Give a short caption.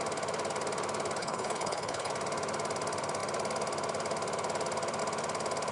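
Cine film projector running: a steady, even mechanical clatter of the film-advance mechanism.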